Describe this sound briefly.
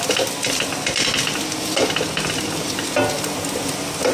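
Garlic fried rice sizzling faintly in a stainless steel pan while a silicone spatula stirs it, scraping and knocking against the pan in short irregular strokes.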